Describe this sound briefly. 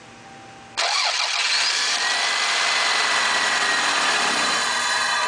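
A 16-valve EFI four-cylinder engine with an open cone air filter is started.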